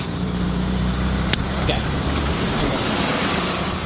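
Street traffic noise: a steady low vehicle engine rumble, with the noise of a passing car swelling about three seconds in.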